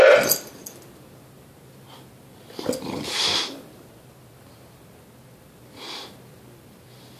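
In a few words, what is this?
dog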